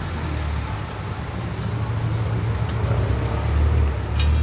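Steady low rumble of nearby motor traffic, with a sharp click near the end.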